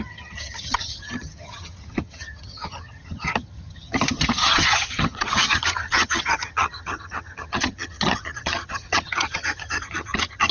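Belgian Malinois panting fast and hard, growing louder from about three and a half seconds in, while it tugs at a rubber toy.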